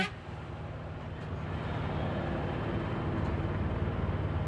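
Auto-rickshaw engine running steadily under road and traffic noise, heard from inside the open rickshaw. A vehicle horn sounds briefly at the very start and another begins near the end.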